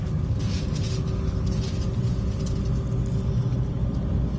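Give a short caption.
Passenger train running at speed, heard from inside the carriage: a steady low rumble with faint humming tones over it and brief hissing swells now and then.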